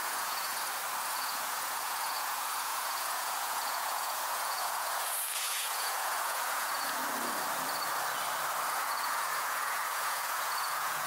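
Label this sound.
cricket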